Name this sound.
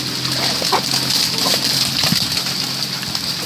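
water splashing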